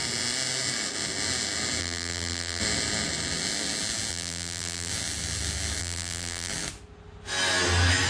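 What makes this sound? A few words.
MIG welder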